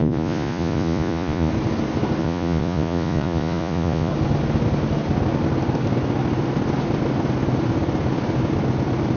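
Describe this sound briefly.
Sawmill machinery running steadily, a constant mechanical hum with a low drone.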